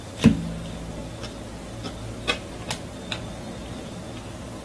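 Baseball cards being flicked and shuffled by hand: a few sharp clicks and snaps of card stock. The loudest, with a short low knock, comes about half a second in, then four smaller clicks spaced through the rest.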